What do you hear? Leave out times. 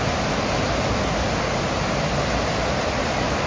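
Stream water rushing in white rapids over and between a line of stepping stones: a steady, unbroken rush of water.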